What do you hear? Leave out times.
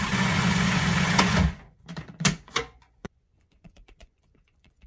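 Countertop food processor motor running as it minces peeled garlic cloves and blends them with oil poured in through the feed tube.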